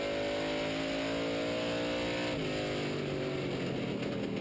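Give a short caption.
Street stock race car engine heard from inside the cockpit, running at racing speed around an oval. It revs up steadily.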